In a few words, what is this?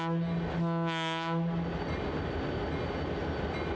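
diesel train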